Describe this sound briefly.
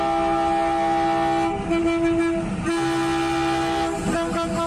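Diesel locomotive approaching and sounding its horn over the engine noise.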